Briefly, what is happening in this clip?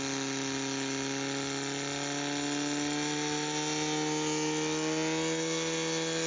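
Portable fire pump engine running flat out, driving water through the attack hoses.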